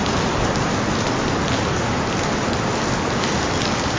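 Heavy rain falling on a puddled yard, a steady hiss with scattered drop ticks.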